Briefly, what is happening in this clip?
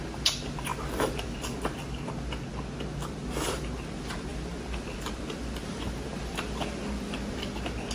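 A person chewing rice and sinigang vegetables, eating by hand, with wet lip smacks and mouth clicks scattered throughout, over a steady low hum.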